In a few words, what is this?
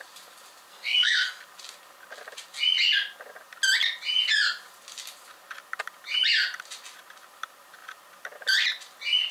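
cockatiel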